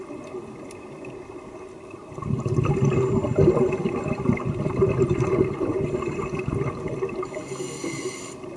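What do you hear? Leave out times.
Scuba diver breathing through a regulator underwater, about three breaths: each a short hiss of air drawn through the regulator and a long rush of exhaled bubbles.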